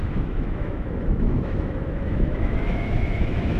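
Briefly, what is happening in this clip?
Airflow buffeting a camera microphone in paraglider flight: a loud, steady rush of wind noise, heaviest in the low end, with a faint wavering whistle above it.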